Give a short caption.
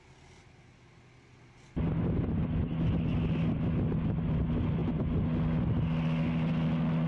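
A quieter, even rushing noise.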